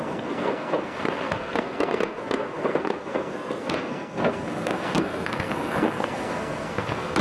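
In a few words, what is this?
fireworks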